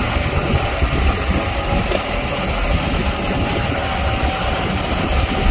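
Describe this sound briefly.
Diesel engines of heavy machinery, a crawler crane at work, running steadily while the crane lowers a concrete pile.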